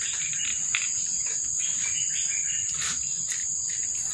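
Insects droning steadily at one high pitch, with short scattered chirps over it.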